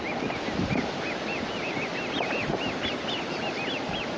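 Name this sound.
bird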